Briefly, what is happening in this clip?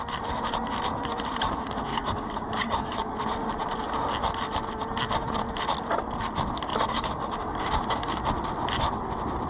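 Electric mountain bike ridden over a dirt track: tyre noise with a constant run of small knocks and rattles over bumps, and a steady hum underneath.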